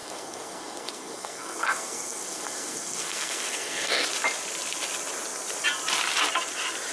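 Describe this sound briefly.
Smashed burger patties sizzling on a griddle plate inside a closed ceramic kamado grill, a steady muffled hiss.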